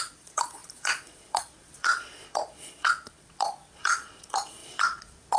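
A steady rhythm of sharp clicks, about two a second, alternating between a higher and a lower pitch.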